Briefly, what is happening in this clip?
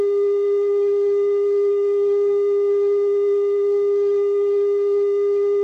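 Steady 420 Hz television test tone played with colour bars after a station sign-off: a single unbroken pitch with faint overtones.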